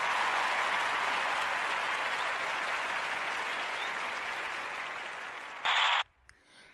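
Applause from a crowd, fading out slowly over about six seconds; a short loud burst of the same noise about five and a half seconds in cuts off abruptly, followed by about a second of near silence.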